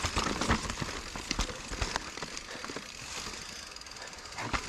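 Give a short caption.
2021 Giant Reign Advanced Pro 29 full-suspension mountain bike descending a steep dirt singletrack: tyre noise on the trail with frequent knocks and rattles from the bike over bumps, surging louder and quieter with the terrain.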